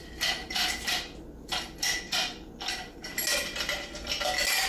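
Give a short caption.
Ice cubes clinking and clattering as they are tipped from a mixing glass into a metal cocktail shaker tin.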